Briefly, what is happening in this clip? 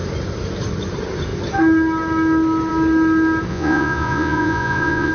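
Amusement-park toy train running with a steady low rumble.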